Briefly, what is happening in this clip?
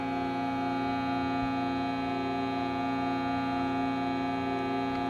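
Homemade air-driven organ of plastic tubing sounding a sustained drone chord of many held tones.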